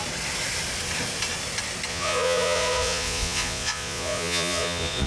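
Masala gravy sizzling on a hot flat griddle just after water has been poured in, with a metal spatula clicking and scraping against the griddle several times. A steady pitched tone sounds twice in the background, around the middle and near the end.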